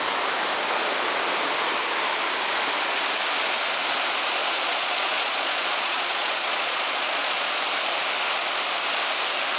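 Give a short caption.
Multi-step waterfall pouring down rock ledges into its plunge pool: a steady, unbroken rush of falling water.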